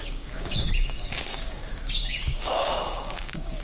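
Footsteps and rustling through jungle undergrowth, with a few sharp snaps and a short brushing noise about three seconds in, over a steady high insect drone.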